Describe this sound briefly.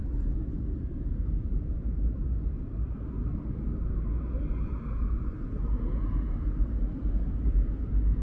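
Busy city intersection: a steady low rumble of passing cars and buses, with passers-by talking faintly in the background.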